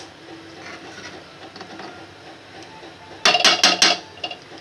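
Spoon stirring rice in a kadhai, with soft scraping and then a quick run of about five sharp clinks against the pan about three and a half seconds in.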